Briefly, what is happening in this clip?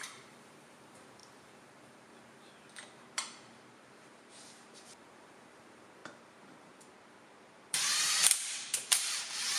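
Cordless drill/driver running in bolts on a Subaru boxer cylinder head with its camshafts in place.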